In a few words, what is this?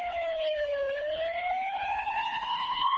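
siren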